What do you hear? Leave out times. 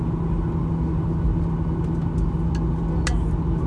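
Airliner cabin noise while taxiing: a steady low rumble with an even engine hum that comes and goes in strength.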